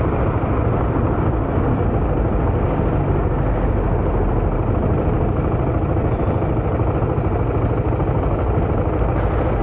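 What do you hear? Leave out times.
A motor vehicle running continuously. Its low engine hum shifts in pitch now and then over a steady noise of road and air.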